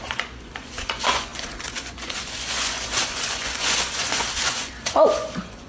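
Thin plastic shopping bags crinkling and rustling as items are pushed into them and rummaged through, with a sharp crackle about a second in.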